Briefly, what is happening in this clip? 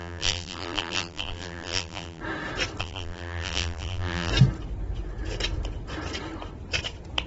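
Knife blade paring small chips off a hand-held yellow piece in a series of short, faint scraping cuts.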